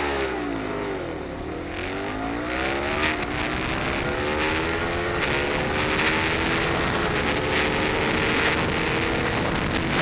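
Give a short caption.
Ducati 848's V-twin engine at racing speed, recorded onboard.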